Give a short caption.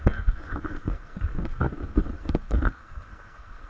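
Rain falling steadily, with many small drops ticking close to the microphone.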